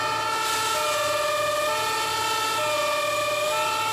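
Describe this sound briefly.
Two-tone sirens of airport fire crash tenders, each alternating steadily between two pitches.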